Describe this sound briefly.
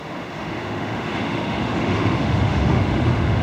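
Ocean surf.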